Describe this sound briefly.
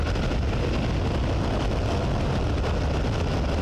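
Loud, steady rush of wind buffeting the microphone, with deep rumble from the vehicle rolling downhill on the tarmac road.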